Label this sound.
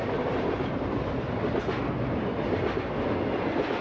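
freight train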